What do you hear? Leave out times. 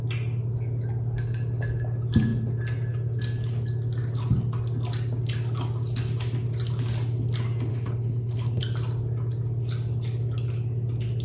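Close-up crunching and chewing of crispy fried chicken skin and bagnet (deep-fried pork belly), many short crisp crunches, over a steady low hum.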